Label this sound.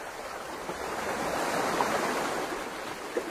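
sea waves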